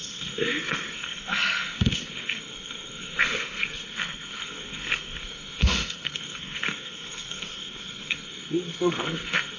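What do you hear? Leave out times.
An axe chopping firewood.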